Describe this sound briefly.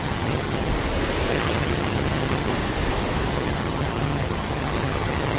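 Ocean surf breaking and washing up the beach in a steady rush.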